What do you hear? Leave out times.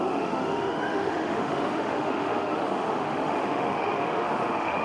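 Twin GE CF34 turbofan engines of a CRJ-702ER regional jet running with a steady whine over a loud rush of air.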